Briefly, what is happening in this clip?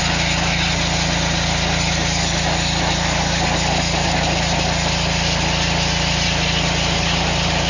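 Small gas engine of a Troy-Bilt pressure washer, a Honda motor, running steadily under the hiss of the high-pressure water spray.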